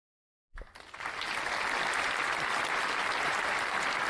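Applause from a clapping crowd, starting abruptly out of total silence less than a second in, swelling over the next half-second and then holding steady.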